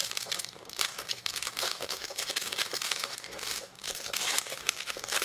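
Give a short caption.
Thin plastic wrap crinkling and tearing as it is peeled off a stack of trading cards, in quick irregular crackles that keep up throughout.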